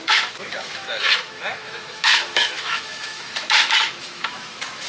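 Metal ladle scraping and clanking against the side of a large metal cooking pot as rice is scooped out, a few sharp loud strokes about a third of a second in, just after two seconds and near four seconds.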